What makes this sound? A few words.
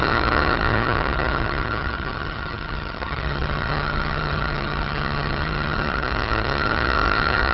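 vehicle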